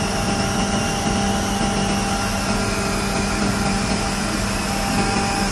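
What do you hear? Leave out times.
Grove TM1500 truck crane's diesel engine running steadily at idle, a constant mechanical hum with several steady tones.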